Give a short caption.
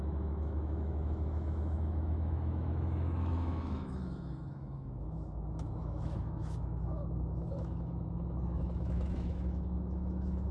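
Heavy truck's diesel engine droning steadily, heard inside the cab while driving.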